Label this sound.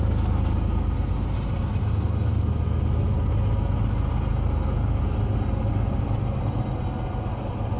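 freight train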